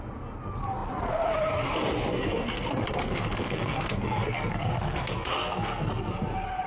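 Car tyres squealing in a skid on the road, with a wavering squeal that comes and goes. In the middle are several sharp knocks.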